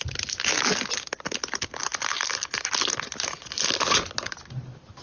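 Foil wrapper of a Panini Prizm trading-card pack crinkling and crackling in irregular bursts as it is handled and torn open. It goes quiet about a second before the end.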